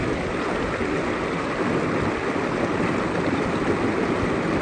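Shallow mountain stream running over rocks, a steady rushing of water with no breaks.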